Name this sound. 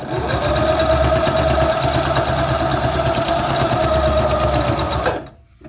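sewing machine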